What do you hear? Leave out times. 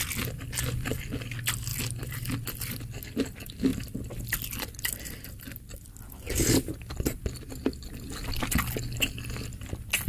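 Close-miked eating sounds: chewing of spicy seblak with snow fungus, full of small crackles and clicks, with a wooden spoon scraping a glass baking dish.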